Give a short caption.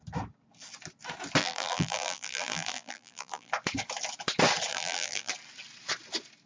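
Handling of trading-card boxes and hard plastic slab cases: scattered clicks and taps.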